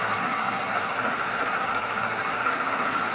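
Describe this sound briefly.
Kobelco hydraulic excavator's diesel engine running under load as the machine swings and travels.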